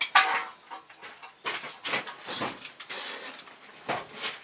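A string of light metallic clinks and knocks at irregular intervals, about a dozen over several seconds, from things being handled at the vehicle.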